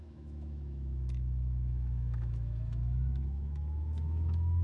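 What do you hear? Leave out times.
Lexus SC300's inline-six engine accelerating, heard from inside the cabin.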